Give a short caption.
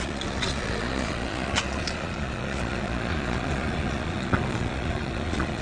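Low, steady outdoor background rumble with faint, indistinct voices and occasional small clicks.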